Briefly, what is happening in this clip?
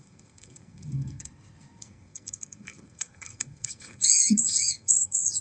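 Great tit at a wooden tray of sunflower seeds: scattered taps and knocks of beak and feet on the wood and seed husks.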